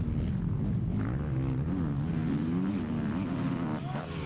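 Enduro motorcycle engine revving hard, its pitch rising and falling repeatedly as the rider works the throttle across the dirt course.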